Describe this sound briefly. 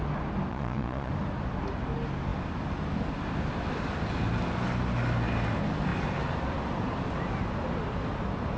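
City street ambience: traffic running on the street beside the plaza.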